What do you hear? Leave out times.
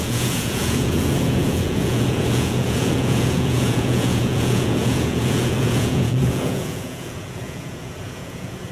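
D&S 5000 automatic car wash spraying water over the car, heard from inside the car: a dense hiss of spray over a steady machine hum.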